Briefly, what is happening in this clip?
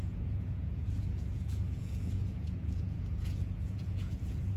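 Steady low rumble throughout, with a few faint, brief crinkles as fiberglass casting tape is unrolled and wrapped around a padded arm.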